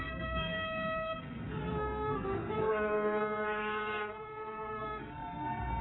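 Car horns sounding in long held notes, the pitch changing every second or two, with several horns sounding together about two and a half seconds in.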